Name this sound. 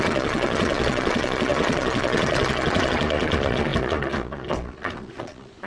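tractor engine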